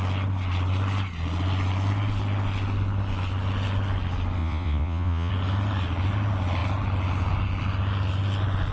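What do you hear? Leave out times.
John Deere 4440 tractor's turbocharged six-cylinder diesel running hard under load while pulling a plough at speed. The engine note is loud and steady, shifting pitch a few times.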